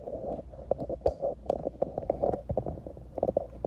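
Handling noise from a phone being gripped and moved while it records: rubbing on the microphone with a string of clicks and knocks, the sharpest about a second in.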